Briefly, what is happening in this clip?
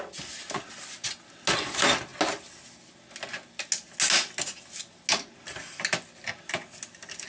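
Metal and plastic parts of a flat-screen computer monitor clinking and knocking as it is taken apart by hand.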